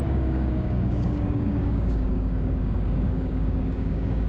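A Sherp amphibious ATV's Kubota diesel engine running steadily under way, a deep drone heard from inside the cab. Its pitch eases slightly lower about one and a half seconds in.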